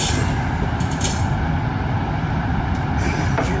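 A few short rustles and light clicks as a new mass airflow sensor is handled and fitted to the intake, over a steady low rumble of background noise.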